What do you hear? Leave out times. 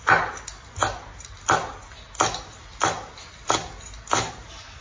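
Steel cleaver slicing red chilies on a wooden chopping board.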